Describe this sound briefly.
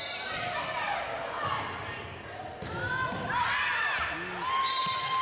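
Volleyball rally in a gym with a reverberant hall sound: players and spectators shouting and cheering throughout.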